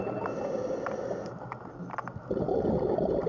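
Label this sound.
scuba bubbles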